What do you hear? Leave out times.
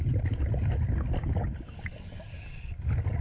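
Scuba diver breathing underwater through a regulator.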